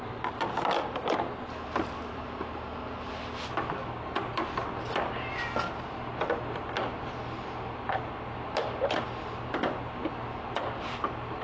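Eggs being set one by one into clear plastic egg trays, and the trays stacked: irregular sharp clicks and taps of eggshell and hard plastic against plastic, about twenty through the stretch.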